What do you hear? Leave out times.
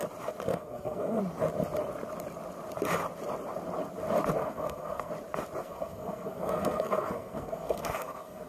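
Paddling a plastic sit-on-top kayak: water splashing and sloshing with the paddle strokes, with frequent sharp knocks and clatter.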